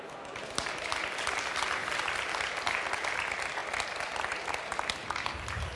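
Audience applauding, with many hands clapping that start about a second in and then keep up a steady level.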